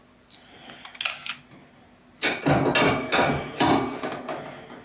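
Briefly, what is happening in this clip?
Clicks, knocks and rustles of hand work with water pump pliers on a radiator valve fitting, coming in several short spells with quiet gaps between.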